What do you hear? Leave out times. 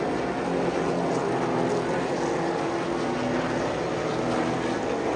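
Super late model stock cars running on an oval track: the V8 engines of the field make a continuous, steady engine drone that wavers slightly in pitch.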